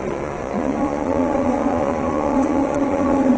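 Indoor shopping-mall ambience: a steady hum and murmur of a large hall, with faint steady tones coming in about half a second in.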